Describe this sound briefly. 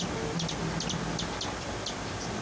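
Hummingbirds chipping: a rapid, irregular series of short, sharp, high chip notes, often in quick pairs, with the low hum of hovering hummingbird wings coming and going.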